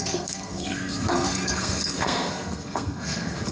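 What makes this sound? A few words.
hand mixing flour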